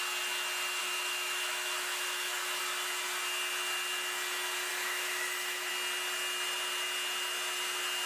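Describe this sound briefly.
Proxxon MF 70 mini milling machine's spindle motor running steadily while a small cutter mills aluminium: a steady hum and high whine over a continuous hissing cutting noise.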